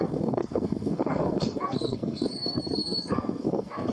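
Sheepdog handler's whistle commands: short rising whistles and one long, steady held whistle near the middle, over loud, choppy nearby noise.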